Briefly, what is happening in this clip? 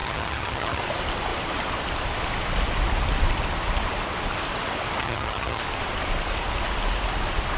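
Shallow creek flowing and trickling over rocks, a steady even rush of water.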